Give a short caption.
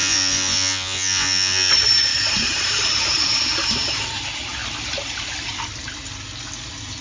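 Pork steaks sizzling in a hot frying pan just after water and soy sauce were added.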